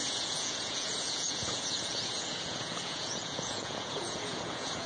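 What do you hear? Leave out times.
A huge flock of small birds perched along power lines and flying overhead, many calling at once in a dense, continuous high-pitched chatter that eases off slightly later on.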